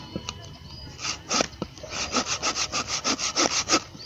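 Small folding hand saw cutting through a log for kindling, with scratchy back-and-forth strokes through the wood. The strokes are irregular at first, then quicken to about six a second in the second half, and stop shortly before the end.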